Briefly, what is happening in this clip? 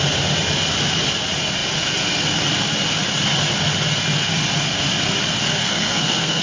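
Sawmill band saw running, heard as a steady, even hiss with a brighter high band and no distinct cuts or knocks.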